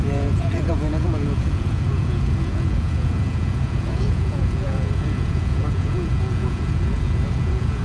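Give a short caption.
Airliner cabin noise while the plane taxis: a steady low rumble from the engines and air system.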